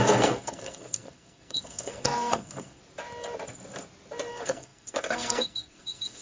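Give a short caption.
Domestic sewing machine stitching.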